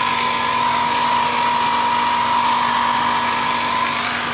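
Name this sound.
air compressor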